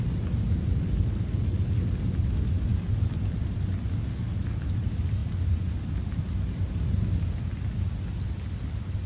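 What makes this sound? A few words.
thunderstorm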